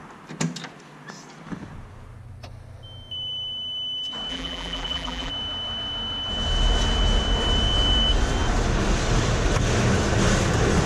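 Case IH 2588 combine being started: a few clicks in the cab, then a steady high warning buzzer for about five seconds, with the engine noise coming in about three and a half seconds in and growing louder and deeper about halfway through.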